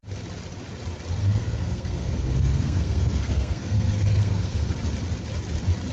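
Car engine and tyre noise heard from inside the cabin: a low drone that grows louder about a second in as the car gets moving, over a steady hiss of rain and wet road.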